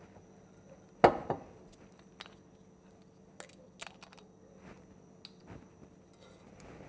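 Kitchen items being handled on a stone countertop. A sharp knock comes about one and a half seconds in, then a few light clicks and taps as a plastic cap is twisted off a glass vinegar bottle and set down.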